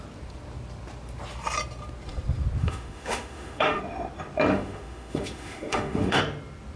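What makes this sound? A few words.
metal parts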